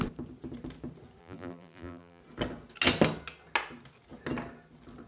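A few faint clicks and taps of a Phillips screwdriver turning a bolt into a steel bracket rod, the bolt stiff with thread lock.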